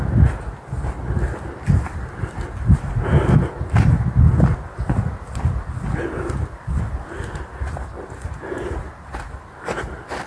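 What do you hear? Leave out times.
Footsteps of a person walking along a grass path: irregular low thuds.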